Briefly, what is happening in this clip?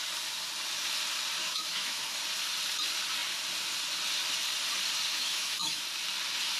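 Sliced bitter melon sizzling in oil in a stainless-steel wok as a metal spatula stirs it, scraping and clinking against the pan.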